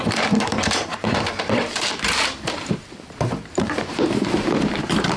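Cardboard shoebox being handled and opened: irregular taps, scrapes and rustles as the band is slipped off and the lid lifted, with a longer scraping rustle about two seconds in.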